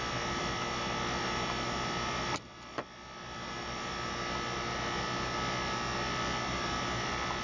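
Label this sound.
air conditioner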